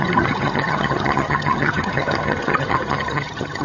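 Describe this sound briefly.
Scuba diver breathing through a regulator underwater.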